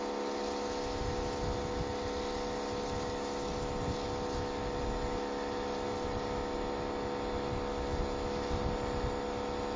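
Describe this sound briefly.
Pressure washer running a foam cannon: a steady motor hum with the hiss of the spray.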